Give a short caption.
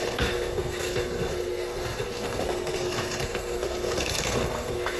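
Mashed sweet potatoes being mixed in a bowl, with soft squishing and scraping of the utensil and scattered light taps, over a steady hum.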